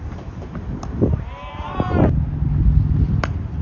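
A cricket bat strikes the ball with a sharp crack about a second in, and a voice gives a long, drawn-out shout as the shot goes for four. Another sharp knock comes near the end over a low steady rumble.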